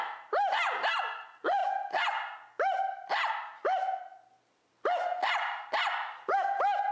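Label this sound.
dog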